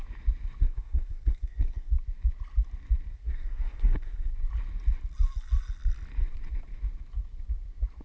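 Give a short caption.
Low, irregular thumping rumble of wind and water buffeting a body-worn camera's microphone on a small outrigger boat.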